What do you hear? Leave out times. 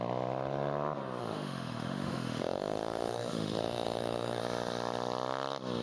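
Small mini dirt bike (pit bike) engine revving hard as it rides past. The pitch climbs, drops sharply and climbs again several times.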